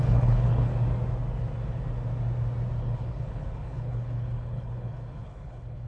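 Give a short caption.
Low, steady rumble of ship machinery carrying across the water, with a constant low hum, slowly fading away.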